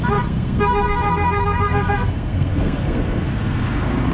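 A vehicle horn beeping in a rapid run of short, evenly spaced toots, about six a second for over a second, after a brief toot at the start. Underneath runs the steady engine and wind noise of riding on a motorcycle in traffic.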